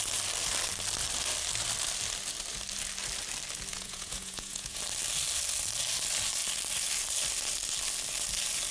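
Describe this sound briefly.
Roasted diced vegetables sizzling as they hit hot olive oil and tomato paste in a pot and are stirred with a spatula.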